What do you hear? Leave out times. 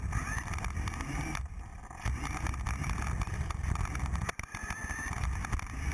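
RideMakerz toy RC car driving on a hardwood floor, heard from a camera mounted on the car: its electric motor and gears whining and the chassis rattling over the boards. Loud and continuous, dropping away briefly a few times as the car stops or slows.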